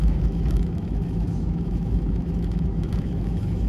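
Steady low rumble inside an Airbus A320's cabin during the landing rollout: engine noise and the wheels running on the runway.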